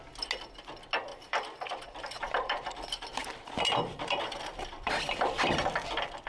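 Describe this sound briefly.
Metal clanking, clinking and ratcheting as the steel track, bunks and legs of a portable sawmill are bolted together and adjusted with hand tools: many short knocks in an irregular run.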